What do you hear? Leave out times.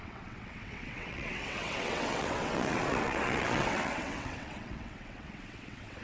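Sea surf: a wave breaks and washes in.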